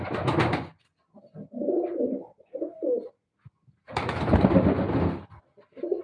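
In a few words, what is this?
pigeon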